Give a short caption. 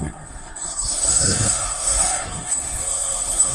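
3D-printed model airboat's air propeller and motor whining as it drives across the water.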